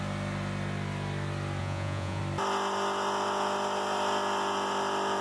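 LS1 V8 in a squarebody Chevy C10 held at high, steady revs during a burnout, with the rear tyres spinning in smoke. The sound changes abruptly about two seconds in.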